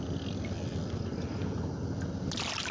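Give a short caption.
Water dripping and splashing.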